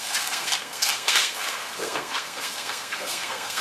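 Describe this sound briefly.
Pages of a thin-paper Bible rustling and being turned, with scattered short papery scrapes.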